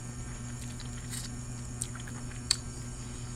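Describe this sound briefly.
A person chewing food close to the microphone while eating rice by hand.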